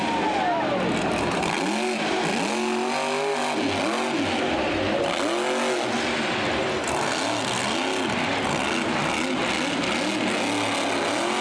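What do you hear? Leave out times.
Monster truck 'Over Bored' with its engine revving hard, its pitch rising and falling again and again as it drives.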